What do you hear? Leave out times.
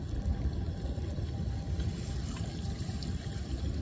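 Steady low rumble of wind on the microphone, with faint wet splashes and clicks as gloved hands pull leaves, twigs and mud out of a clogged street drain in shallow floodwater.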